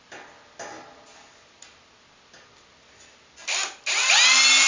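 Cordless drill driving a self-tapping hex-head screw into 18-gauge galvanized sheet steel. After a few faint clicks as the screw is set against the metal, the drill gives a short burst and then, about four seconds in, starts a loud, steady whine that climbs briefly in pitch and then holds.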